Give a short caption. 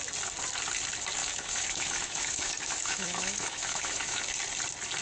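Chicken pieces cooking in tomato sauce in a pan, sizzling with a steady hiss, while a metal spoon stirs them, with a few sharp clinks of the spoon against the pan.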